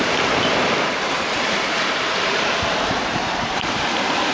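Steady wash of sea waves on the shore, with two short sharp clicks in the last second and a half.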